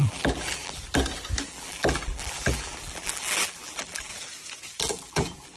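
Dry twigs and bamboo litter cracking and snapping under footsteps: a series of sharp, irregular cracks with a short lull partway through.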